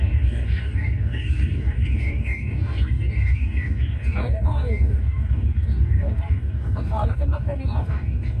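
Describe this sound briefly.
Passenger train running, heard from inside an Indian Railways coach: a loud, steady low rumble throughout.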